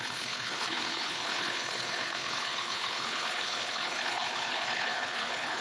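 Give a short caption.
Handheld electric polisher running steadily, its pad working the aluminum trim of a semi truck's grille.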